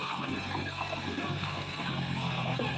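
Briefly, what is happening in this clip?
Rushing floodwater and rain as a steady wash of noise. Underneath runs the low, steady hum of a heavy machine's engine working the debris flow.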